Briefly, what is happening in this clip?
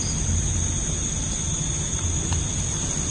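A steady night chorus of crickets, a continuous high-pitched trilling, over a faint low rumble that swells now and then.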